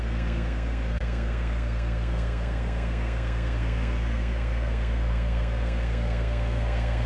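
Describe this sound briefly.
John Deere 3320 compact tractor's three-cylinder diesel engine running steadily at raised revs.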